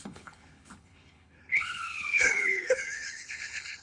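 A person's stifled, high-pitched wheezing laugh, breaking out suddenly a little under two seconds in and lasting about two seconds.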